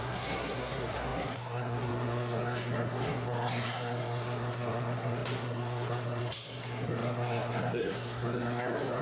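Small metal clicks and clinks of a twin-lens reflex camera being handled while roll film is threaded onto its take-up spool, over low talk and a steady hum.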